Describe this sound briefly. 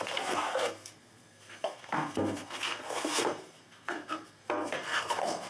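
Cardboard packaging scraping and rubbing as a flashlight is slid out of its box insert, with a few knocks as it is set down on the table and the box is handled.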